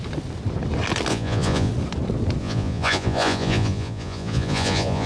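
Plastic ration-pack bag and the foil food packets inside crinkling and rustling as hands peel the bag open and rummage through it, in a few short separate crackles.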